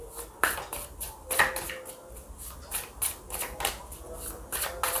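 A deck of oracle cards shuffled by hand, overhand: irregular quick taps and slaps of the cards sliding against each other.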